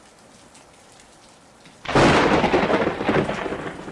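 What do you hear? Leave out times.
Steady rain.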